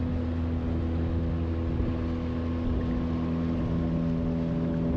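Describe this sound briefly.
Outboard motor of an aluminium riverboat running at a steady cruising speed, an even drone with the rush of water and spray over it.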